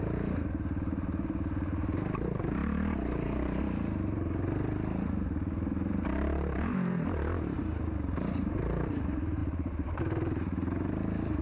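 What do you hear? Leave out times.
Yamaha Raptor 700 quad's single-cylinder four-stroke engine running hard under race riding, its revs rising and falling over and over with throttle and gear changes.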